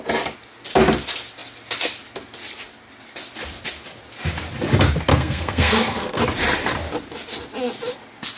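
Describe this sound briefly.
Handling of a cardboard-and-tape mock-up: scattered taps, knocks and rustles.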